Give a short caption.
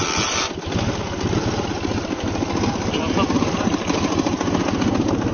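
Dnepr motorcycle's flat-twin engine being started.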